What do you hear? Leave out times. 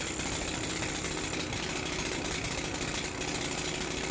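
Small engine of a portable concrete mixer running steadily at a constant speed, turning the drum.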